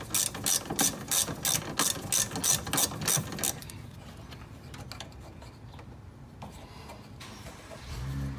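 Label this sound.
ratchet wrench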